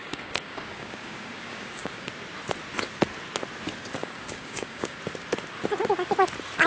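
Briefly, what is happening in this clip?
Steady rain hiss.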